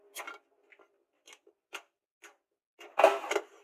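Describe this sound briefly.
Hand hammer striking a steel meat-cleaver blade on a steel post anvil: about a dozen sharp metallic strikes at an uneven pace.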